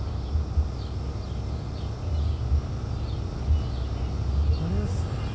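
Outdoor ambience: a low, uneven rumble on the microphone, with faint, short, high chirps repeating about every half second.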